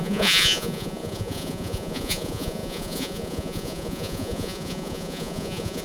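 A short rustle of dry crumbled moss substrate being handled in the first second, then mostly quiet room tone with one small click a little over two seconds in.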